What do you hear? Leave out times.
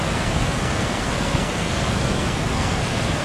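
Loud, steady rush of a waterfall and the white water of a stream in spate tumbling over rocks close by.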